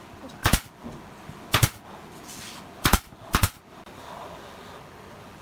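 Nail gun firing four times into a pine board, each a sharp snapping shot, the last two about half a second apart.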